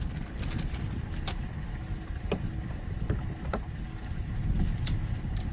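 Wind buffeting the microphone on a fishing boat, a steady low rumble, with a faint steady hum and several sharp clicks and knocks scattered through it, the loudest about three seconds in.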